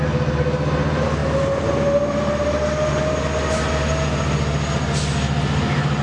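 A Metrolink commuter train passing at speed, with its diesel locomotive pushing at the rear. A steady low engine drone runs under a whine that rises slowly in pitch, with the rush of the cars going by.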